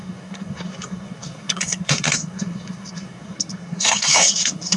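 Typing on a computer keyboard: scattered key clicks, with a quick run of keystrokes about two seconds in and a brief rustle about four seconds in.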